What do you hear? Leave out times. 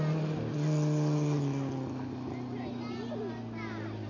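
A rally car's engine revved hard on a gravel stage, its note climbing and dropping again and again through gear changes and lifts.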